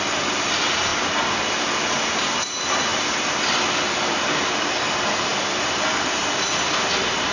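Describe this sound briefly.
Motor-driven aloe vera peeling machine running, with a steady, even mechanical noise from its motor, rollers and conveyor while leaves are fed through.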